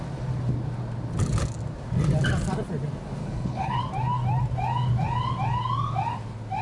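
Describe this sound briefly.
Car engine accelerating hard, its pitch climbing and dropping through the gears.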